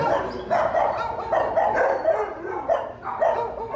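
Dogs barking repeatedly in quick succession, about two to three barks a second.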